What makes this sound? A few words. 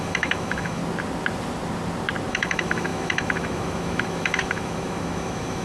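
hair rubbing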